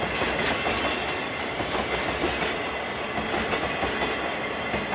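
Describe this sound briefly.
Freight train of tank cars rolling past, wheels clicking steadily over rail joints.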